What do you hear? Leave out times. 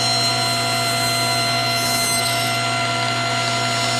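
Table saw running with a steady motor hum while a length of flat-back molding is fed across the spinning blade, taking off a little material at a time.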